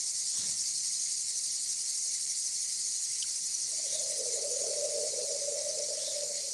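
Steady high-pitched chorus of insects. About four seconds in, a softer, lower sound joins it and fades near the end.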